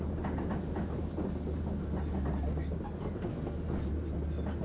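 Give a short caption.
Volvo excavator's diesel engine running steadily under load, with frequent clanks and knocks as the machine works, racking citrus trees.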